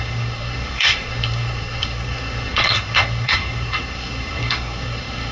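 Small metallic clicks of an Allen key working the front derailleur's cable anchor bolt as the shift cable is loosened: one sharp click about half a second in, three quick clicks around two and a half seconds in, and a few faint ticks.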